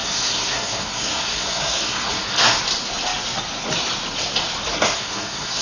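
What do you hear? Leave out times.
Small tools and a fondant smoother knocking and clicking on a stainless steel worktop, a few sharp knocks spread out. A steady rushing noise sits underneath throughout.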